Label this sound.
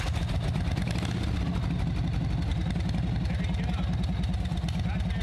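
motorcycle engine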